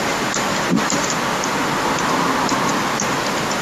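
Computer keyboard typing: about ten separate keystrokes at an uneven pace, with a low thump about a second in, over a steady background hiss.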